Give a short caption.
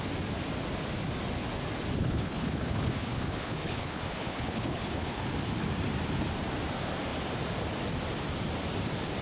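Waterfall and the rocky stream below it rushing in a steady, dense roar of water.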